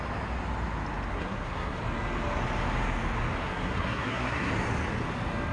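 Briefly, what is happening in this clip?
Road traffic on a city street.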